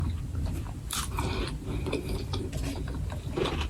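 A person chewing a mouthful of food, faintly, with one sharp crunch about a second in.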